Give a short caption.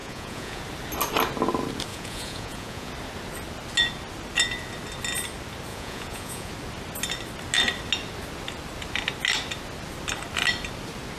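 Scattered light metallic clinks and taps as steel plates and a pulley are handled and slid onto a threaded steel shaft by hand.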